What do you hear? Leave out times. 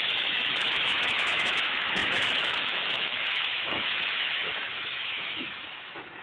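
Steam hissing from rebuilt Bulleid West Country class steam locomotive 34016 Bodmin.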